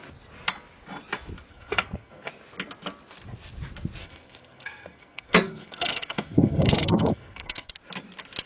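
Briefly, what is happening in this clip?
Hand ratchet turning a T50 Torx bit to break loose the rear wheel bearing's retaining screws: short bursts of ratchet clicking with sharp metal clinks of the tool against the hub.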